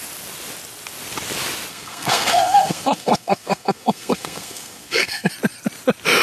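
A freshly caught perch flapping on the ice: a quick run of sharp slaps, about four a second, then a few more, with a short wavering voice sound just before they start.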